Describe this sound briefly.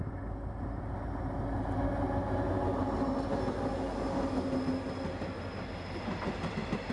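A GT26CU-2 diesel-electric locomotive hauling a long passenger train passes close by.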